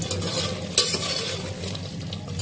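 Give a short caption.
Chicken pieces frying in yogurt masala, sizzling steadily in a metal pot, as the yogurt browns in the oil. A metal ladle scrapes and knocks against the pot with scattered clicks as it stirs, over a steady low hum.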